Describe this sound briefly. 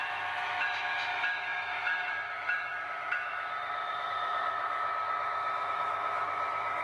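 Sound decoder of an HO scale EMD SD70ACe model diesel locomotive playing a prime mover running steadily and a bell ringing rapidly. The horn sounds several times mid-way.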